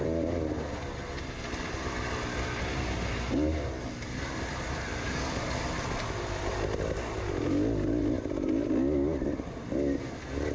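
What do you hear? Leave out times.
Two-stroke dirt bike engine being ridden hard, its pitch repeatedly rising and falling as the throttle is opened and closed.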